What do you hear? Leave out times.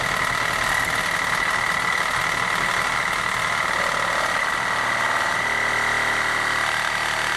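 A handheld cordless power tool running steadily against an old stone-and-mud wall.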